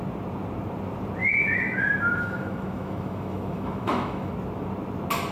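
Bulbul giving a short whistled phrase of four clear notes, each lower than the last, about a second in. Two sharp taps follow, one past the middle and one near the end.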